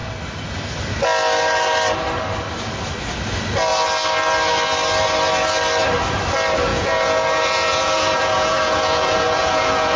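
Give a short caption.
Diesel freight locomotive air horn sounding a multi-note chord in repeated blasts.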